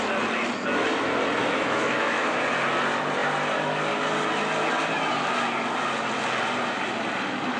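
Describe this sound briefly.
A pack of street stock race cars running flat out around a paved oval, their engines rising and falling in pitch as they pass and power out of the turns, loud and continuous.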